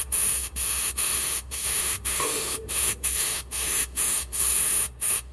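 U-Pol aerosol can of etch primer spraying in a quick run of short hissing bursts, roughly two a second, as light coats go onto aluminium chainsaw parts.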